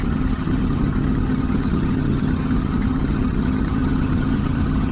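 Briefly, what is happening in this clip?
Sport motorcycle engine idling steadily.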